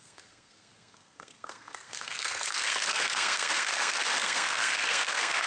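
Audience applause. It starts about one and a half seconds in, builds over about a second, then holds steady, greeting the end of a kata performance.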